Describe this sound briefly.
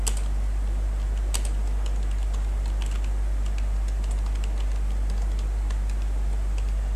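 Typing on a computer keyboard: irregular, scattered keystrokes over a steady low hum.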